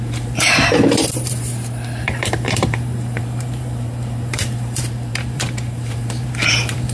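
Small metal clicks and clinks of a battery's bolt-on terminal clamp and its hardware being worked by hand, in scattered bursts: a quick cluster about half a second in, the loudest, more a couple of seconds later, and a single sharp click near the middle.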